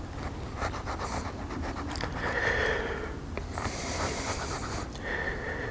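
A small knife cutting and scraping through grapefruit rind in short strokes, with the carver's breathing audible between strokes.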